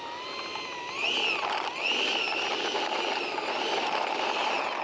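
Electric ducted fan of a 64mm Freewing F-22 RC jet whining, its pitch rising and falling as the throttle is worked; it gets louder about half a second in.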